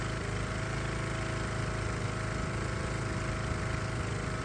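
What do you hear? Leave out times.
Troy-Bilt 2800 PSI pressure washer's 190cc overhead-valve engine running steadily at full speed while the pump drives a spray of water.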